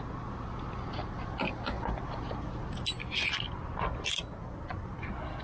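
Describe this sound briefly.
Torx screwdriver working at a car-body fastener: scattered small clicks and scrapes of metal and plastic, some in quick clusters, over a faint steady hum.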